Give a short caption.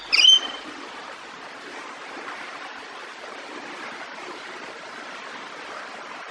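Bird calls over a faint steady outdoor hiss.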